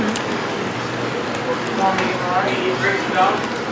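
Indistinct voices talking briefly over the steady background noise of a busy fast-food restaurant dining room.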